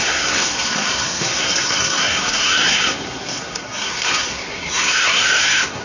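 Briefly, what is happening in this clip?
Electric motor and gearbox of a scale RC crawler whining, the pitch rising and falling with the throttle as it climbs through undergrowth, with several short bursts of brush and twigs scraping against the truck.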